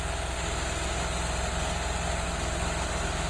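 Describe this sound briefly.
Vermeer SC352 stump grinder's engine running steadily with a deep hum as the machine drives itself up the ramp onto a trailer.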